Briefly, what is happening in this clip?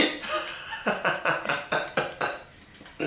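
A man laughing: a run of quick, repeated laughs.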